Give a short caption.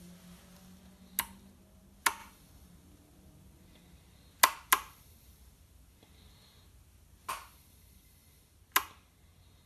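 Seven sharp, short clicks at uneven spacing over a quiet background.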